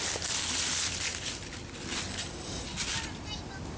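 Dry fallen leaves rustling and crunching in irregular bursts as a dog noses through them.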